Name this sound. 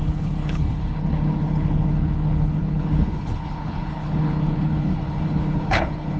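engine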